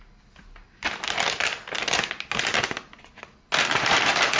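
Plastic delivery bag crinkling as it is handled and opened: a quiet first second, then about two seconds of crinkling, a short pause, and another burst of crinkling near the end.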